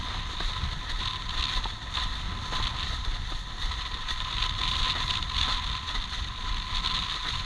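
Wind buffeting the microphone and water rushing and spraying along the hull of a JP Australia X-cite Ride 130 windsurf board sailing at speed: a steady low rumble under a continuous hiss.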